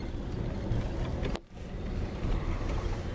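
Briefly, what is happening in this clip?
Steady road and engine rumble of city traffic, heard from a moving car.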